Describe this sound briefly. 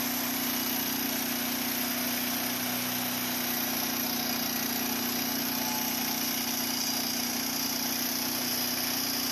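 Ducar SM310 portable bandsaw mill's small engine running steadily.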